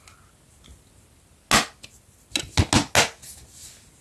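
Sharp plastic clicks from a DVD case being handled: one click about one and a half seconds in, then a quick run of four near the three-second mark, as the disc is pressed onto its centre hub and the clear plastic case is snapped shut.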